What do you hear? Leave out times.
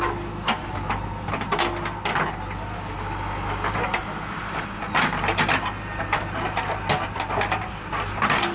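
JCB 3DX backhoe loader's diesel engine running steadily under load while the backhoe digs, with frequent sharp knocks and clatter as the steel bucket bites into and dumps clumps of soil.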